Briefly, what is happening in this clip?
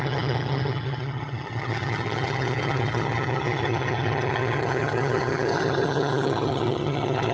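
Model diesel locomotive running past, its diesel engine sound played through a small onboard speaker with a steady low hum.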